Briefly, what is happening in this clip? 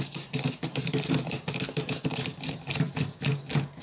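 A screwdriver backing out the screws of a Makita impact driver's plastic housing: long bursts of rapid clicking and scraping with short pauses between. A few sharp separate clicks come first, as the motor's brush holders are handled.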